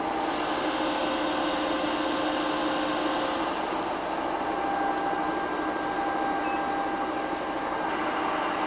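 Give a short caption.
Cincinnati 2ML horizontal milling machine running, its cutter milling a keyway in a steel idler shaft under a stream of oil coolant.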